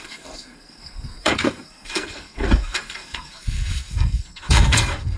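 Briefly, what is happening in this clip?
Irregular knocks, clatters and a few low thuds of tools and a metal folding step stool being handled and shifted inside a plywood-lined work trailer.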